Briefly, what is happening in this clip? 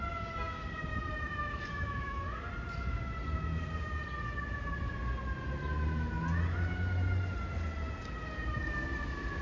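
Sirens of responding FDNY emergency vehicles. Early on, one siren repeatedly winds up quickly and slides slowly back down.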